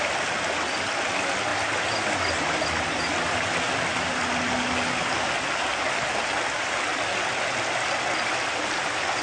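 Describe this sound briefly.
Shallow river flowing steadily over rocks and riffles. Faint high chirps repeat over the water for the first two-thirds.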